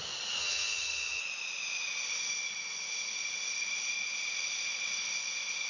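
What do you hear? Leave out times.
Jet aircraft engine whining at a high pitch.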